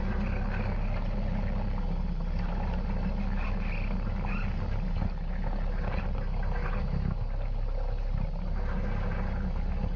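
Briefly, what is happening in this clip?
Steady low motor hum from mini-sub underwater scooters, recorded underwater and muffled, with irregular bubbling from the air streaming out of the riders' helmets.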